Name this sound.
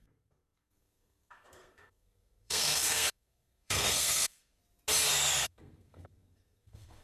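power saw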